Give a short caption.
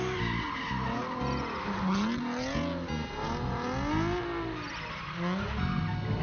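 Car engine revving up and down over and over while its tires squeal and skid, as a car is driven in a stunt such as donuts.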